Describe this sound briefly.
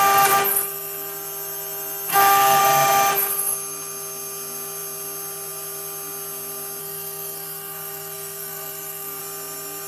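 Jcut-3030 CNC engraver: a steady electric hum.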